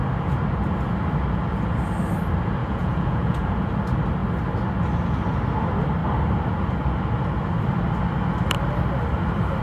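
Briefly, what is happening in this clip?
Steady running noise of an E5-series Shinkansen train at reduced speed: an even low rumble of wheels on rail and rushing air.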